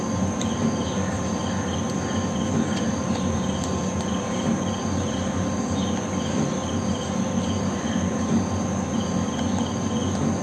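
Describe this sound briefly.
An insect chirping in a steady, even rhythm over a constant hum, with a few faint snips of scissors cutting thick paper.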